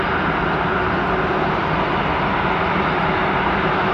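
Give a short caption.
The two Rolls-Royce Trent 772B turbofans of an Airbus A330-243 running steadily at low thrust as the airliner taxis.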